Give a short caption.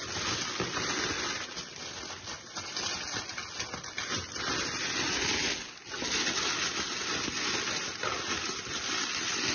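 Clear cellophane wrap crinkling continuously as it is gathered and bunched up by hand.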